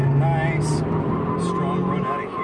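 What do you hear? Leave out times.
Turbocharged 2002 Hyundai Tiburon's 2.0 L four-cylinder engine pulling hard on track, heard from inside the cabin.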